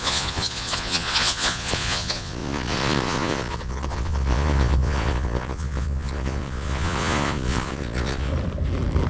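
Wind buffeting the microphone: a steady low rumble that grows stronger about four seconds in. Scattered rustling and crackling in the first couple of seconds.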